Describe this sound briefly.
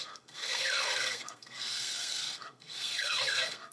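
RCA-10 corrosion scanner's drive motor moving the ultrasonic probe carriage along its rail over a steel pipe during a scan.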